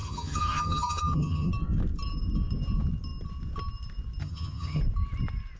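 Small bells on walking pack horses ringing irregularly, a clear high tone struck again and again. From about a second in, a low rumble runs beneath the bells.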